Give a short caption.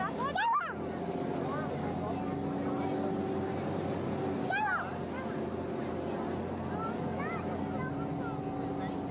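Motorboat engine running steadily under way, its pitch drifting slightly, over the rush of the boat's churning wake.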